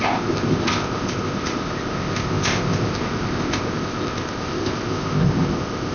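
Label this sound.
tubing handling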